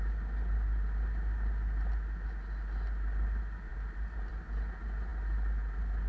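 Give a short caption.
Single-engine light airplane's piston engine and propeller running at low power while the plane rolls along the ground after landing, heard inside the cabin with a steady deep rumble.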